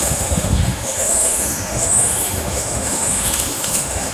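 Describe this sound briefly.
High-pitched whine of 1:10 electric touring cars' brushless motors (13.5T and 8.5T), sweeping up and down in pitch several times as the cars accelerate and brake around the track.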